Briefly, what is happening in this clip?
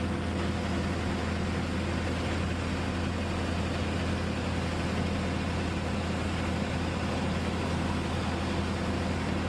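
Heavy diesel engines of asphalt paving machinery running steadily.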